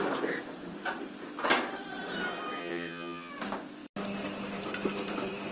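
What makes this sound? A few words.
cat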